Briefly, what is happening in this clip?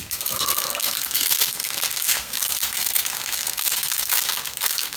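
Thin clear plastic wrapper crinkling and crackling irregularly as a small eraser is handled and pushed back into it.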